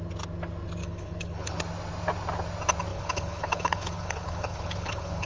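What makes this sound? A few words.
spoon and beaker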